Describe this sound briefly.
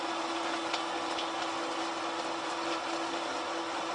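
Small flat die feed pellet mill running steadily under its electric motor, a constant mechanical hum with a few sharp clicks, as it presses feed into pellets.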